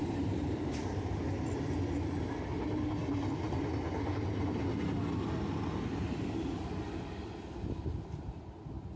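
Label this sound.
train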